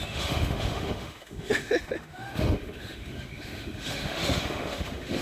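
Traxxas Stampede VXL radio-controlled monster truck driving, its brushless Velineon electric motor and tyres running with the level rising and falling as the throttle changes, with louder surges about one and a half and two and a half seconds in.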